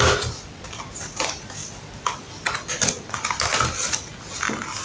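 Irregular light clicks and taps of a plastic craft border punch being handled and fitted back into its clear plastic blister pack and card, the loudest click right at the start.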